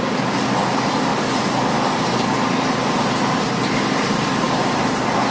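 Heavy rain falling steadily: a dense, even hiss with no letup.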